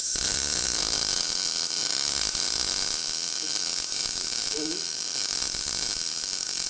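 Blue Demon BLUEARC 140MSI MIG welder laying a gas-shielded bead on thin steel: the arc gives a steady, loud crackle. The on-screen question is whether the wire speed is set too high.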